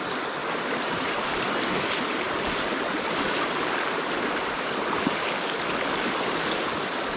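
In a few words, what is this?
stream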